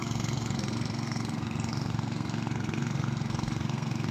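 Small engine driving a water pump to drain the pond, running steadily at a constant speed with a fast, even chug.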